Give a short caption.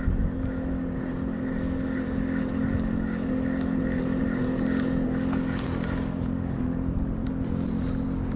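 A steady motor hum at a few fixed pitches runs throughout.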